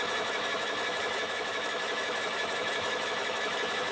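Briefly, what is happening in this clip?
UKICRA UFR-611/613 household sewing machine running at an even speed, stitching through a zipper and fabric.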